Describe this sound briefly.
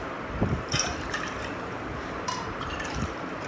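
Water pouring steadily from a steel measuring cup into a glass bowl, with a couple of light clinks of the vessels.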